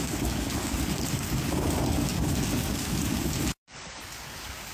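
Heavy rain falling with a long, loud rumble of thunder. About three and a half seconds in, the sound cuts out for a moment and then comes back as steady rain alone, quieter.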